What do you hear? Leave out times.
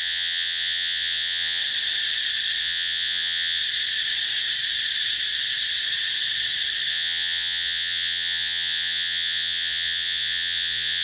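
Steady, high-pitched drone of a forest insect chorus, unbroken and unchanging in level.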